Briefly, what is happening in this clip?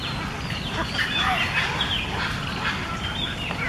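Many overlapping short calls from a nesting colony of waterbirds.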